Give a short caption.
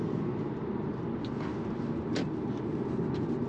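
Steady road and wind noise inside the cabin of a BMW 220d xDrive Gran Coupe cruising at Autobahn speed, with the low hum of its two-litre four-cylinder diesel underneath.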